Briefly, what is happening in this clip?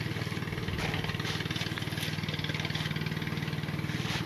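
A small engine running steadily at idle: a low, even hum with a fast regular pulse, with a few faint clicks over it.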